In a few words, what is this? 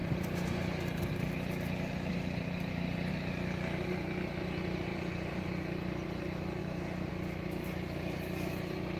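mockingbird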